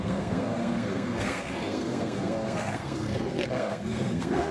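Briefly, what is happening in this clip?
Motocross bike engines revving hard on the track, several at once, pitch rising and falling with the throttle.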